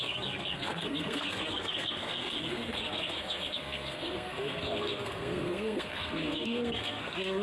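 A flock of young Sonali chicks peeping constantly: many short, high peeps overlapping, with lower-pitched calls joining from about halfway through.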